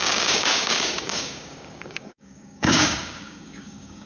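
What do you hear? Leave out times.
Reloadable aerial firework shells from a mortar tube, fired one at a time, about five in all. Each one goes as a launch bang.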